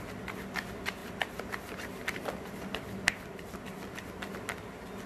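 Tarot deck being shuffled by hand: a run of irregular light card snaps and clicks, a few a second, the sharpest about halfway through, stopping near the end.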